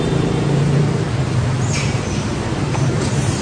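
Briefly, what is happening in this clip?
A steady low rumble like motor-vehicle traffic.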